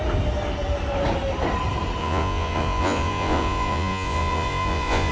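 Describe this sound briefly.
R188 subway train pulling into the station and slowing, over a steady rumble of wheels on rail. Its propulsion whine falls in pitch.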